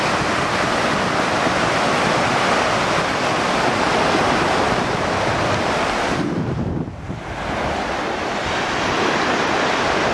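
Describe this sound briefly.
Beach surf washing steadily, mixed with wind buffeting the microphone.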